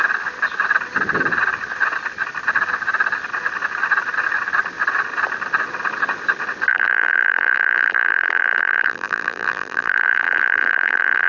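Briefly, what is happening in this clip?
Frogs calling.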